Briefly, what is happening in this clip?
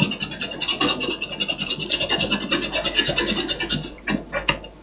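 Toothbrush bristles scrubbing isopropyl alcohol over a circuit board, cleaning the freshly soldered connector area. The scratching is faint.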